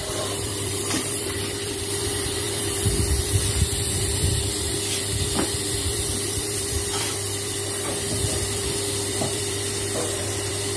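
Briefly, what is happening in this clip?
Gas brazing torch hissing steadily while copper U-bend joints on an air-conditioner evaporator coil are brazed, over a steady low hum.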